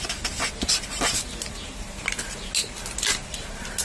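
Chisel-tip felt marker faintly scratching across paper as a word is written. Near the end come two sharp clicks about half a second apart.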